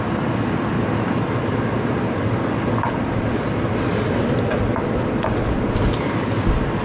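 Light metal clicks and knocks as an engine cover is positioned and seated onto the dowels of an Arctic Cat 300 ATV's cylinder head, a few single taps with the loudest near the end, over a steady background rumble.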